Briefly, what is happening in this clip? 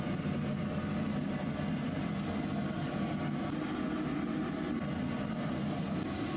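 Steady roar of the gas burner under a large kadhai of frying oil.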